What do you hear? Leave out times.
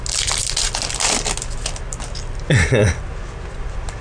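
Foil wrappers of baseball card packs crinkling and tearing as the packs are ripped open, with the cards slid and handled.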